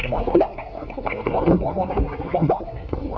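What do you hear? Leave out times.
Rapid bubbling and blooping liquid, a dense stream of short gliding blips like a beaker boiling.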